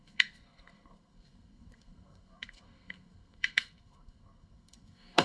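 Small metal tools clicking and tapping against the metal side plate and screws of an Abu Garcia 6500 C3 baitcasting reel during reassembly. The clicks are scattered and few, and a louder quick cluster of knocks comes near the end.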